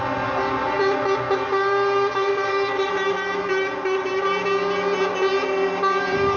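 Truck air horns held in a long, steady blast of several tones sounding together, as tractor units in a truck convoy drive past.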